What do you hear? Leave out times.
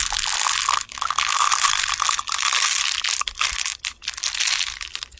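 Clear plastic jar of small hard candies handled close to the microphone: the candies rattle and shift inside as the jar is tipped and turned, with fingernails on the plastic lid. The sound comes in irregular crisp bursts with short pauses.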